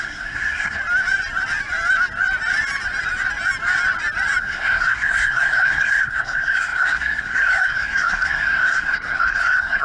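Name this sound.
geese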